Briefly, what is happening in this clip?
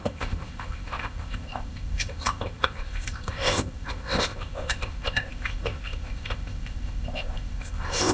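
Close-miked eating of wide flat noodles in chili sauce: wet chewing, slurping and lip smacks.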